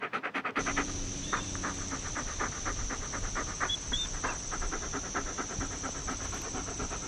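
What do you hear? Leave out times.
A small terrier panting rapidly in two spells while it gnaws a bone, with scattered sharp clicks of teeth on bone in between.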